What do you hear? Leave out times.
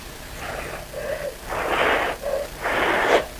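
A person slurping hot noodles in short, hissing bursts of sucked-in air.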